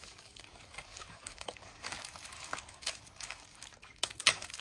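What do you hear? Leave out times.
Plastic packaging crinkling and rustling as a holographic bubble mailer is handled and opened by hand and the bubble wrap inside is unwrapped, with irregular crackles and a few sharper, louder crackles and rips.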